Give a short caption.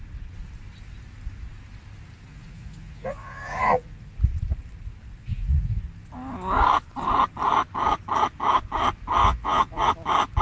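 Chicken cackling.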